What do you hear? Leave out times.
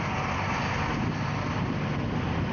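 Diesel engines of heavy 8x8 military trucks running steadily as a column of missile-system vehicles drives past, a continuous low rumble. The sound changes abruptly a few times where the footage is cut.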